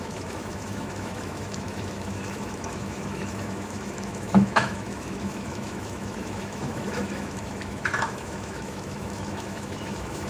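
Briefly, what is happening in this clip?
Chicken in masala gravy frying in a non-stick pan, a steady low sizzle.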